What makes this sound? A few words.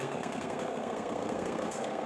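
chainsaw engine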